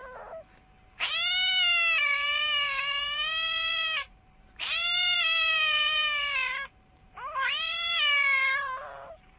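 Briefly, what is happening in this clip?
Domestic cat meowing.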